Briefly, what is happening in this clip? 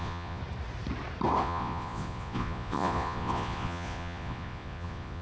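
Tennis balls being hit with a racket and bouncing on a hard indoor court: sharp pops, each trailed by a short echo off the hall.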